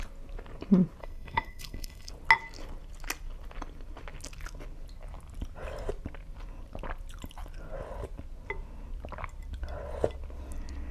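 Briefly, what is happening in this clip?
Close-up eating sounds of phở: chewing and crunching of raw bean sprouts with noodles.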